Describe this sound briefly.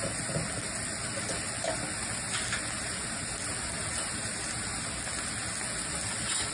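Diced ham, garlic and vegetables sizzling in a nonstick frying pan, with a wooden spatula stirring them and now and then knocking against the pan.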